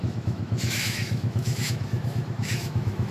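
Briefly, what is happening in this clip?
An engine running steadily at idle with an even low pulse.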